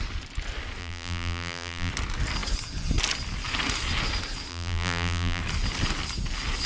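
Mountain bike riding fast downhill over a rocky dirt trail, heard from a camera mounted on its handlebars: wind buffeting the microphone as a steady rumble, with the bike knocking and rattling over bumps, the sharpest knock about three seconds in.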